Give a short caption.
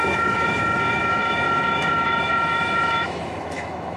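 Amtrak Coast Starlight passenger train running on the rails.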